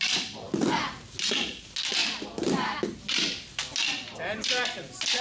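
Many pairs of Filipino martial-arts training sticks clacking against each other in a partner contact drill, irregular overlapping strikes several times a second, with children's voices calling out the moves.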